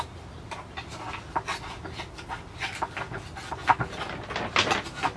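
A hand tool scraping through packed soil and roots along the inside wall of a bonsai pot in short, irregular strokes, loosening the root ball so the tree can be lifted out. The strokes come a few a second and are loudest about four and a half seconds in.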